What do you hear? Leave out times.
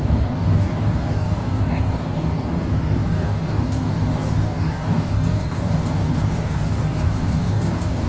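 Motorized display turntable running with a steady low hum and faint rapid ticking.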